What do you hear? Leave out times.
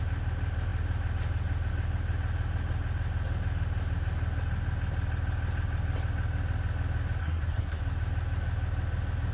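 A 2015 Ram pickup's engine idling steadily, heard from inside the cab.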